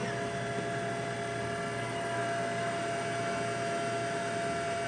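The spindle of a 2002 Haas VF-3 vertical machining center running at steady speed: a steady machine whine with several fixed tones over a hum and an even rush.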